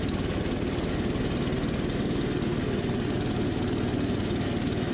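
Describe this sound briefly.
The 10 hp Kohler K241 single-cylinder engine of a 1972 Gravely Commercial 10A walk-behind tractor, running steadily under load as it drives the snowblower attachment through snow.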